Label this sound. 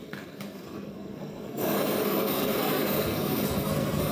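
blowtorch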